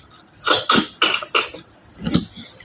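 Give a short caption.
Close-up eating of freshwater snails in coconut milk: repeated sharp sucking slurps as the meat is sucked out of the shells, with chewing and shells clicking against the plate in between.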